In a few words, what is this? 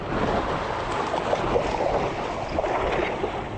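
wind and waves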